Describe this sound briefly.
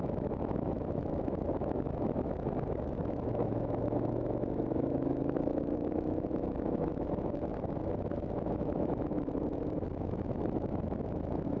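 Motorcycle engine running under steady wind and road noise from a camera mounted on the bike. Its pitch climbs a few times as the bike accelerates and holds steady in between.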